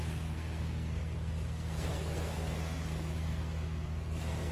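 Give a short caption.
A boat engine running at a steady low hum, mixed with wind rushing over the microphone, which swells a couple of times.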